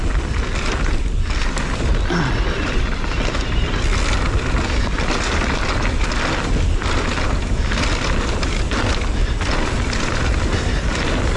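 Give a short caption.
Wind buffeting the microphone on a mountain e-bike riding down a dirt trail, a steady low rumble with tyre noise on the dirt and frequent short knocks and rattles from the bike.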